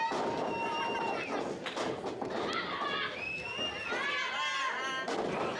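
Wrestlers landing on the canvas of a wrestling ring: a few heavy thuds as a shoulder tackle is taken and the match goes on. Voices shout over them.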